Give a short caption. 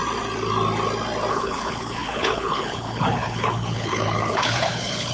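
Diesel engines of a JCB 3DX backhoe loader and a Mahindra 475 DI tractor running, with scraping and a couple of knocks as earth is loaded into the trolley.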